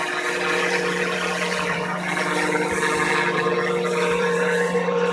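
Electric motor and rotors of a scale RC Eurocopter EC145 model helicopter running under power, a steady whirring hum with a few held tones over rotor wash. The steady tone breaks off at the very end as the landed model is throttled down.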